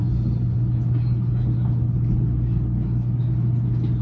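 Electric blender motor running steadily with a constant low hum, churning a thick pudding mixture. The motor is overheating and giving off smoke.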